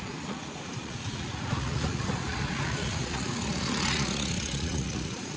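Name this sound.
motorbike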